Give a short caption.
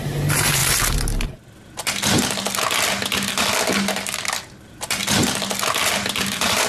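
Car tyre rolling over hard plastic toys and crushing them, with dense crackling and snapping of plastic in two spells separated by a short pause. Before that comes a low rumble of the car rolling.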